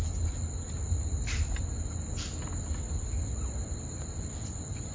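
A kitten gives one short mew that falls in pitch right at the start. Two soft knocks follow about one and two seconds in, over a steady high-pitched whine and a low rumble.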